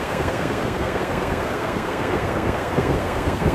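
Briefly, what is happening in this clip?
Small sea waves breaking and washing up onto a shallow sandy shore: a steady, unbroken rush of surf with small swells in loudness as each wave comes in.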